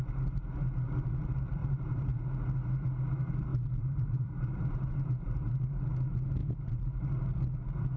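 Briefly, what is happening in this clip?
Wind rushing over the microphone of a bicycle-mounted camera at racing speed, with tyre and road rumble: a loud, steady low roar.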